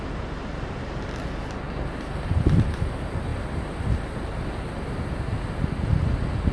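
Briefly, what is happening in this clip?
Wind buffeting the camera microphone over the rushing of a rocky river.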